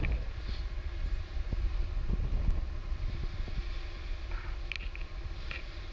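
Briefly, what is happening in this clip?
Wind buffeting the microphone over the rush of water past a sailing catamaran's hulls as it moves through the waves at sea.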